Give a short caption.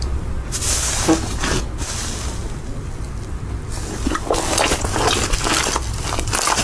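Hands squishing, stretching and kneading slime, giving a run of sharp crackles, pops and crunches, part of it from slime packed with foam beads.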